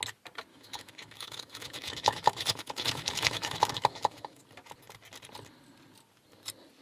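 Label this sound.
lock pick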